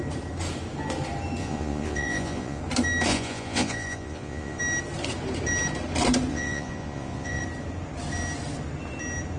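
Cash-deposit ATM running with a steady mechanical hum, sounding a short high beep over and over, about one to two a second, while its cash slot is in use. Sharp clunks from the machine's mechanism come about three seconds in and again about six seconds in.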